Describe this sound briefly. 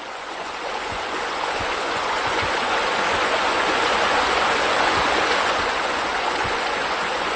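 Steady rush of splashing water from a pool's water features, such as a spa spillover and a sheer-descent wall waterfall.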